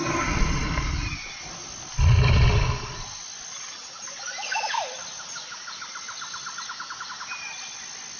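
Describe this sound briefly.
Brown bear roaring and growling in deep bursts.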